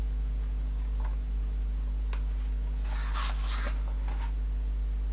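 A hardcover picture book being opened: a couple of light taps, then a rustle of paper pages from about three and a half to nearly four and a half seconds in. A steady low hum runs underneath.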